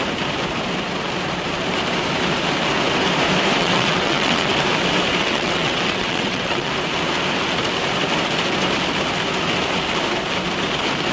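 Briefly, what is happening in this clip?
Heavy rain falling on a car's windshield and body, heard from inside the car as a steady wash of noise.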